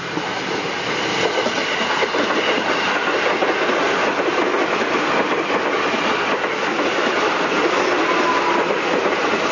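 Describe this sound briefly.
Commuter Line electric multiple-unit train passing close by on a curve.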